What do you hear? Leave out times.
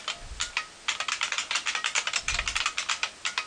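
Fast typing on a computer keyboard: quick runs of keystroke clicks with a couple of short pauses.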